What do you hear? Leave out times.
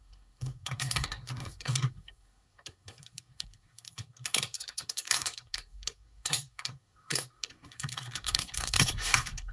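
A plastic Zoids Iron Kong model being handled: its parts click and rattle in irregular bursts, with short quiet gaps between.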